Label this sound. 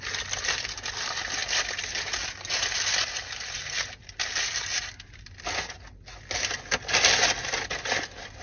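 paper wrapper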